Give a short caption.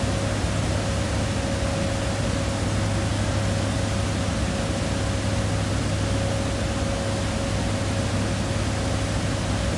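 Steady noise of a C-130's turboprop engines and rushing air inside the cargo bay with the rear ramp open in flight: a constant low drone with a faint higher whine that fades in and out.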